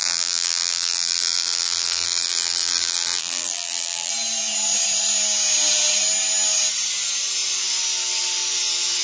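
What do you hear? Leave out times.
Angle grinder with a cut-off disc cutting notches into steel, its pitch wavering and dropping as the disc bites.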